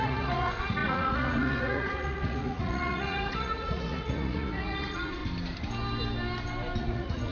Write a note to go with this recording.
Walking in the park, Traffic sound, play basketball, fountain, Childrens play area, Saxophone show, Binaural recordings, Sony PCM D100+ Soundman OKM II